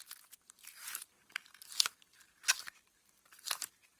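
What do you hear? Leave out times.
Hands squeezing, folding and pulling apart glossy slime.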